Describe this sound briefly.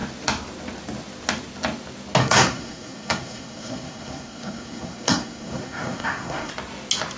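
Small screwdriver turning a keyboard screw into the plastic underside of an IBM ThinkPad laptop: irregular light clicks and ticks of the bit, screw and case, with a few louder clicks.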